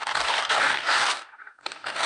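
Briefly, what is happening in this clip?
Clear slime kneaded and squeezed by hand with in-shell sunflower seeds.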